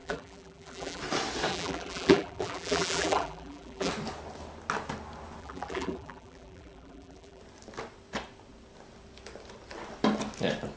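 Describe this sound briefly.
Padded bubble mailer rustling and crinkling as shrink-wrapped DVD and Blu-ray cases are pulled out and handled, in irregular bursts with a few light clacks of plastic cases.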